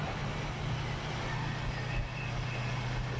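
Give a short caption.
1947 Ford street rod heard from inside the cabin while driving.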